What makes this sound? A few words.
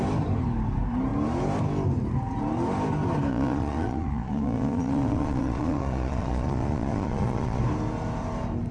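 car engine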